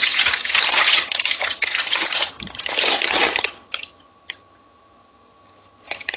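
Plastic chip bag crinkling as it is gripped and pulled open by hand. The crinkling lasts about four seconds, then stops, with a few faint crinkles near the end.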